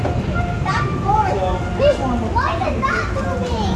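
Children's voices chattering and calling out, high-pitched and indistinct, over a steady low hum.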